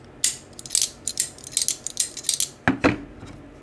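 Folding pocketknife flicked open and shut over and over, its blade snapping against the stop and detent in a quick run of about ten sharp, clicky clacky metal clicks over two and a half seconds.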